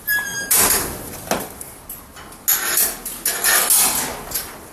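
Metal wire-mesh kennel cage door being handled: a brief high squeak, then a series of sharp metallic knocks and rattles, the loudest a little under a second in and about four seconds in.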